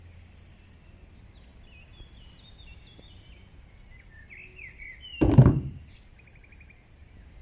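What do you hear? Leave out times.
Birds chirping and twittering faintly in the background.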